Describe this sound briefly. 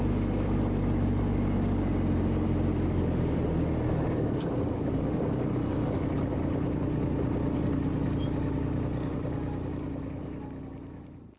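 Engine of a John Deere Gator utility vehicle running steadily while driving along a gravel track, heard from the seat.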